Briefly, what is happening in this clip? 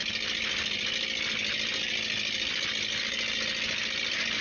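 Open-sided 4x4 passenger truck driving over sand, heard from its rear bed: the engine runs steadily under a loud rush of wind and road noise.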